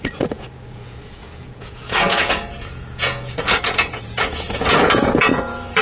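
Close-up handling noise: two sharp clicks, then an irregular run of knocks, rubs and scrapes. The loudest knock comes about two seconds in. The noise comes from hands working at the base of a gas water heater and a sleeve brushing past the microphone.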